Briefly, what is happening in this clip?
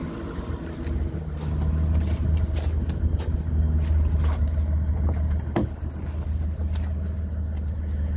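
1996 Mitsubishi 3000GT's 3.0-litre V6 idling steadily, a low even hum, with a few sharp knocks and clicks over it.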